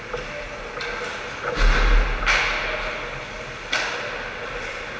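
Ice hockey game in an indoor rink: a heavy thud about two seconds in, then sharp clacks of stick or puck about half a second later and again near four seconds, each echoing briefly, over steady arena noise.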